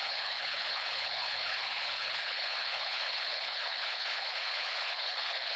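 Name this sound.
radio scanner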